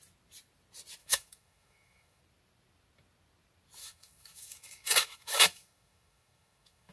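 A mailed package being opened by hand: scattered short rustles and tears of its packaging, the loudest two about five seconds in.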